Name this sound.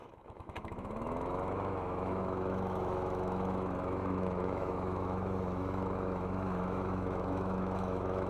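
lawn mower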